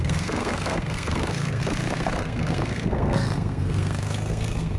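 Air-cooled flat-four engine of a rebuilt VW 1200 Beetle buggy running hard as the buggy pulls away, with a loud rushing noise over the first couple of seconds.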